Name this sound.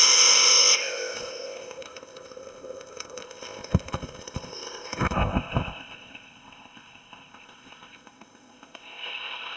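chainsaw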